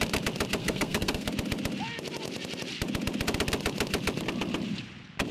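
M2 .50-calibre heavy machine guns firing sustained bursts of rapid shots, with a brief break about four and a half seconds in before the firing picks up again.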